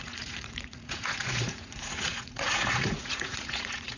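Food being stirred with a silicone spatula in a slow cooker lined with a plastic liner: the liner crinkles and the corn cobs and sausage shift in the broth, with one sharp knock about two and a half seconds in.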